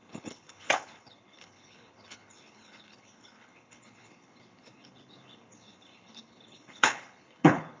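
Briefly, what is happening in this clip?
Hollow plastic toy bat smacking a ball.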